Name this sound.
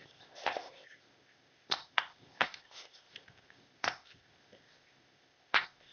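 pop-it fidget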